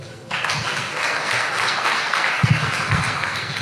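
Audience applauding, starting about half a second in and going on steadily.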